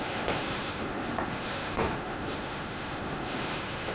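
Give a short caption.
Scattered clinks and knocks of glassware and utensils being handled on a table.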